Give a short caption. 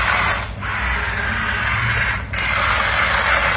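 Remote-control toy skateboard's small electric motor and plastic gears whirring as it drives, with its wheels rolling on the hard floor.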